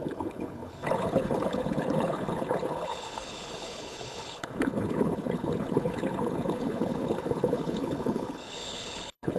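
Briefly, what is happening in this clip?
Scuba diver breathing through a regulator underwater: short hissing inhales through the demand valve alternate with longer bubbling exhales, about five breaths in all.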